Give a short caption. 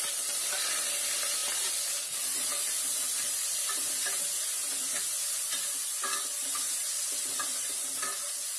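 Sliced onions and tomatoes sizzling steadily in hot oil in a pressure cooker.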